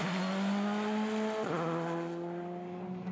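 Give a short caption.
Rally cars driven flat out on a stage, engines revving high and climbing in pitch through quick upshifts. A run of sharp cracks follows the first set of upshifts.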